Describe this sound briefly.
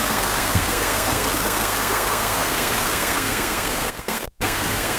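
Steady even hiss of background noise with no voice, just after a chanted note fades out.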